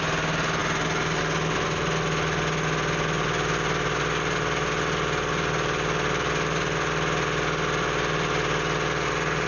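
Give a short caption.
Vertical flat-die pellet mill (D26 with a 4 mm die) running steadily under load, pressing out feed pellets, with a constant pitched machine hum.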